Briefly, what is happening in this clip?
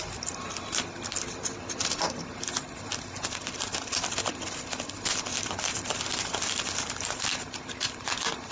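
Plastic bubble wrap crinkling and tearing as it is slit with a utility knife and pulled off a stack of circuit boards.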